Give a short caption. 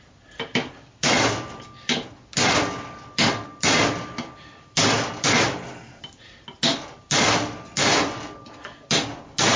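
Hammer blows on a cut-off railroad spike used as a punch, steel on steel, driving the copper winding out of an old golf cart battery charger.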